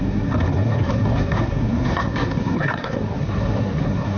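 JCB backhoe loader's diesel engine running steadily while its bucket digs into rocky riverbed soil, with stones knocking and scraping against the steel bucket several times.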